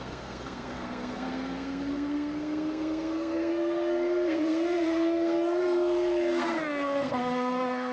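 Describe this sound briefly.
Peugeot 306 Maxi rally car's naturally aspirated four-cylinder engine at full throttle, its pitch climbing and dropping again and again as it shifts through the gears on several passes.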